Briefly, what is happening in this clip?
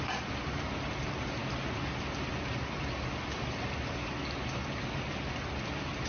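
Battered chicken pieces deep-frying in a wok of hot oil: a steady rain-like hiss and bubbling.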